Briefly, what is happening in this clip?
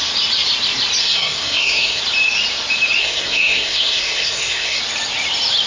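Rural outdoor ambience: many small birds chirping and twittering over a steady background hiss.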